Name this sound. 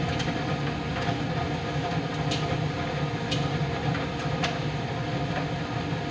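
tumble dryer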